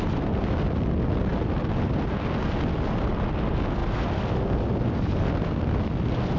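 Freefall airflow buffeting a jumper-worn camera's microphone: a steady, loud wind roar, heaviest in the low end.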